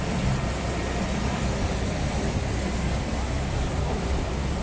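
Busy street ambience dominated by a motor vehicle engine running close by, a steady low hum with faint voices of passers-by beneath it.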